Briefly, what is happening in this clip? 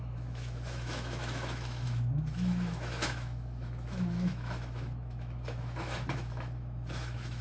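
Paper and plastic takeout packaging rustling and crinkling as a whole fried chicken is unwrapped from its paper box and wrapping.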